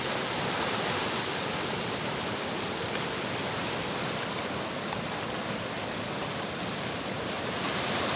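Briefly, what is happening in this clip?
Small sea waves washing in and breaking along the shore.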